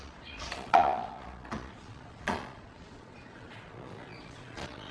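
Silicone spatula tossing sauce-coated chicken wings in a nonstick wok: a handful of scrapes and knocks against the pan, the loudest about a second in, over a low steady hum.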